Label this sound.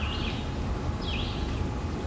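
animal call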